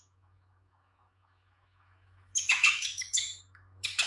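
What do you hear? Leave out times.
Baby monkey giving high-pitched squeaks.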